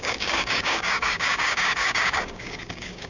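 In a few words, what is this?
track cleaner block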